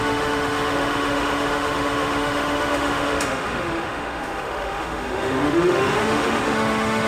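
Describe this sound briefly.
Diesel engine of a Tatra crane truck running steadily, driving the hydraulics of its Fassi knuckle-boom crane as the boom is worked, a continuous pitched hum.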